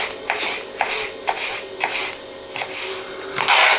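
Small kitchen knife slicing turnip into julienne on a plastic cutting board: light taps of the blade on the board, about two a second, with a louder scraping rustle near the end.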